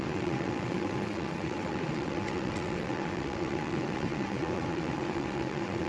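Steady fan-like hum with a few held tones, broken by faint clicks: a quick pair about two and a half seconds in and one more near the end, in time with each spin of a video slot machine.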